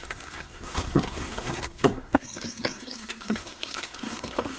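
Hands rubbing wet masala paste into a raw mutton leg on a metal tray, with an irregular run of squelches and smacks. A few short, high chirps come about halfway through.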